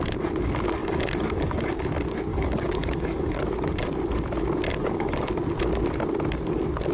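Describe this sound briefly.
Engine of a slow-moving follow vehicle running with a steady drone, mixed with wind on the microphone and many small clicks and rattles.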